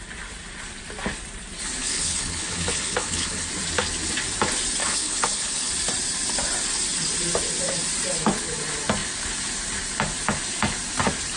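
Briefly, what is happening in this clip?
Ground meat frying and sizzling in a nonstick skillet while it is stirred with a silicone spatula, which taps and scrapes against the pan many times.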